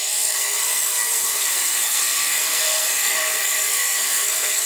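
Small pneumatic air grinder running flat out, scoring a cut into steel: a loud, steady, hissing grind that starts suddenly. The grinder is short of power for the job.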